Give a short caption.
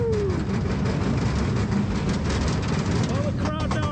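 An SBF Visa steel roller coaster running along its track, with a loud steady rumble of wind and track noise on the on-ride camera. The rider's voice cuts through.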